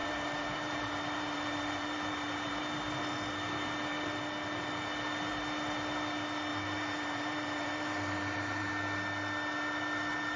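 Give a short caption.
CNC router spindle running steadily with a high whine while its bit engraves grooves into a wooden board, with the hiss of the cut under it.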